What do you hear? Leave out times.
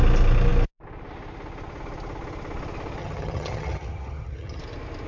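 Farm tractor engine running as the tractor drives, its note rising and falling several times.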